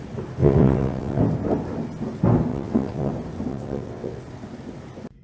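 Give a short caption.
Thunder and rain.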